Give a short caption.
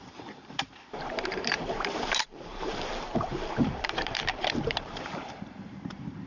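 Knocks, clatter and scraping from a metal boat as a man moves about in it and pushes it off the riverbank with an oar.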